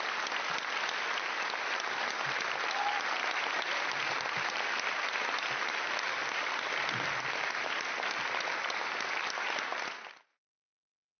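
A large audience applauding steadily, fading out quickly about nine and a half seconds in.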